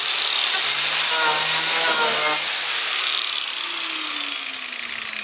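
Angle grinder fitted with a Graff Speedcutter saw-chain wood disc cutting a narrow groove straight through a pine board, running with a steady high whine. A lower tone slowly falls over the last couple of seconds.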